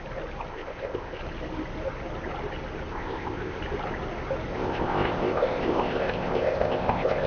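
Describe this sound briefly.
Running water, trickling and splashing, fading in after a brief near-silence and growing louder.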